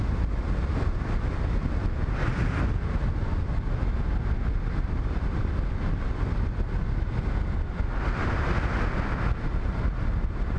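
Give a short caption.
Motorcycle riding at road speed: steady wind rush over the helmet-mounted microphone with the engine and tyre noise beneath it. A hiss swells briefly several times.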